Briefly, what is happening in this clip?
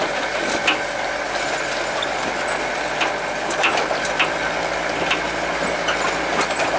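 GAZ-63 truck's straight-six side-valve engine running steadily.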